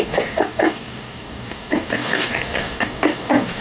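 A woman laughing softly in short repeated breaths, dying away about a second in, then quiet chuckling again near the end.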